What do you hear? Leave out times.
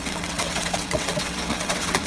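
Rear-loading garbage truck running a compaction cycle.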